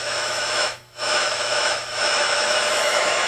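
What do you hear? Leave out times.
The speaker of a 1940s BC-348 aircraft radio receiver giving out a steady rush of shortwave static with a faint steady whistle as it is tuned across the band.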